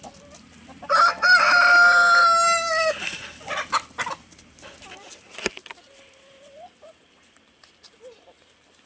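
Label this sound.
chicken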